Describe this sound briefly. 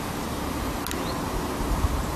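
Outdoor ambience.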